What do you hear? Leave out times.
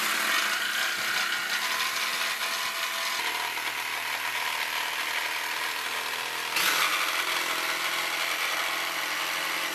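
Corded Skil jigsaw sawing through plywood, its reciprocating blade running steadily.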